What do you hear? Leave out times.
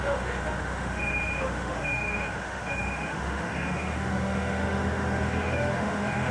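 Genie GTH-5519 telehandler's engine running under load as it lifts and carries a bundle of logs.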